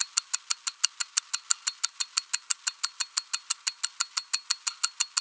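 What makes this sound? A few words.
watch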